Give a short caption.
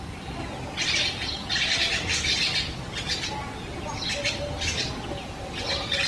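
A small flock of seed-eating birds chirping in repeated bouts of quick, high twittering.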